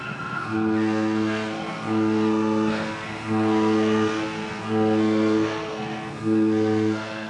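A ship's horn sounds five short, deep blasts, each just under a second long, evenly spaced about one and a half seconds apart. Five short blasts is the collision-regulations signal of doubt or danger.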